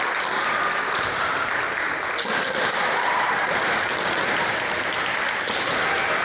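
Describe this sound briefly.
Kendo bouts in a gymnasium.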